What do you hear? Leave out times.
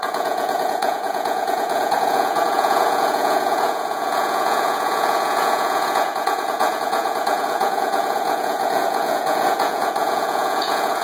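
Marching snare drum played with sticks in fast, dense rolls and rudiment passages, nearly continuous.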